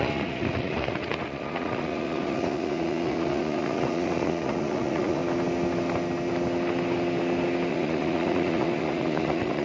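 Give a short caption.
A speedboat's outboard engine runs at high speed, carrying a full load of passengers, with water and wind rushing past.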